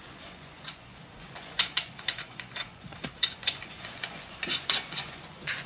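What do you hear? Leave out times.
Scattered small metallic clicks and taps of a nylon lock nut being fiddled by hand onto the mounting bolt of a motorcycle's side-mount number plate bracket.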